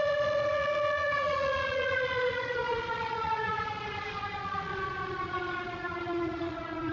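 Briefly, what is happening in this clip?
Civil defense siren sounding the 9:05 signal for the minute of silence on the anniversary of Atatürk's death.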